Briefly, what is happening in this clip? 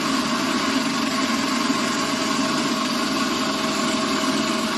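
Electric mixer grinder running at speed, blending soaked nuts, dates and apple pieces into a paste.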